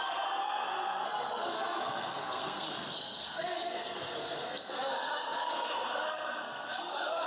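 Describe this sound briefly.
A futsal ball being kicked and bouncing on a hard indoor court, over players' shouts echoing in the gymnasium.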